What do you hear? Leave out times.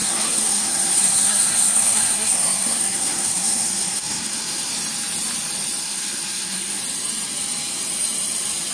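Steady jet-turbine whine and rush of aircraft on the apron, with several high steady tones held throughout and small swells in loudness.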